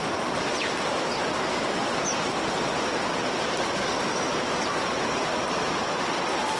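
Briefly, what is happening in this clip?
House sparrows chirping now and then over a steady hiss of city background noise.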